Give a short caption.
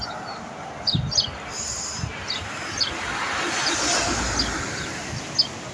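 Small birds chirping in short, repeated calls over steady street background noise.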